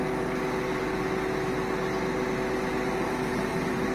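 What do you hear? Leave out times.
Truck engine running steadily to drive the hydraulics of a truck-mounted knuckle-boom crane unloading concrete blocks, a constant hum of several pitches.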